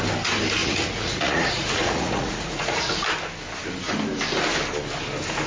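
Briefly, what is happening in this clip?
Paper and a manila envelope being handled on a table, with irregular rustling and crackling as sheets are drawn out and leafed through.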